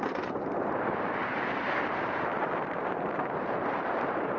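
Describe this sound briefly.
Solo 210 two-stroke paramotor engine and propeller running.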